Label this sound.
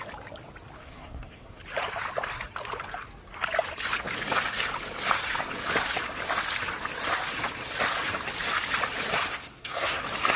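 water splashing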